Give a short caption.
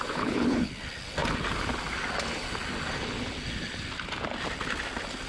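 Wind buffeting the microphone of a bike-mounted camera, with the steady rumble and scattered clicks and rattles of a mountain bike rolling fast over rocky dirt singletrack.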